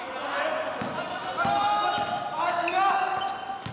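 Basketball dribbled on a hard outdoor court, a few separate bounces, with players' voices over it.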